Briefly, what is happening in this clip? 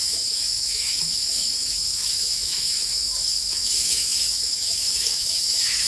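Steady high-pitched insect chorus droning.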